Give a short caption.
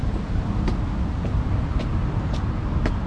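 Steady rumble of road traffic.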